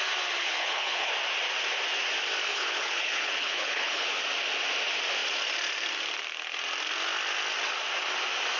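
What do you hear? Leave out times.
Pit bike's small single-cylinder four-stroke engine running hard, heard from a camera mounted on the bike, with a dense rattling engine noise.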